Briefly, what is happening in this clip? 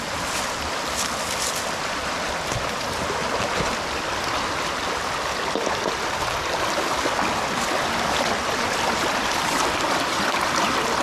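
Fast-flowing stream rushing steadily, with a few short sharp knocks and splashes from hands working chopped leeks in a metal basin held in the water.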